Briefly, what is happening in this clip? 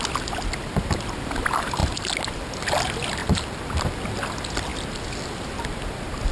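Kayak paddle dipping gently into calm water: faint, irregular little splashes and drips off the blades.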